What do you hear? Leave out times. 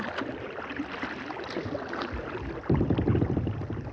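Kayak paddle strokes on calm river water: the blades dip and splash and water drips and patters off the paddle.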